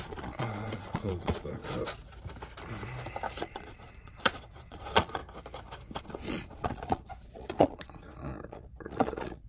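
A sealed trading-card blaster box being handled and opened by hand: crinkling of plastic wrap and cardboard, with scrapes and many scattered sharp clicks.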